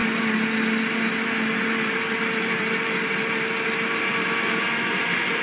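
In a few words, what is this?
blender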